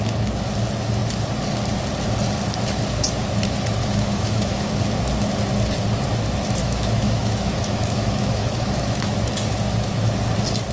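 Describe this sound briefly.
Eel pieces sizzling on a wire grill over charcoal, a steady hiss with scattered small pops and crackles, over a steady low hum.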